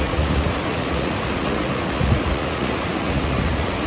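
Steady noisy hiss of room background, with a few faint scratches of chalk writing on a blackboard.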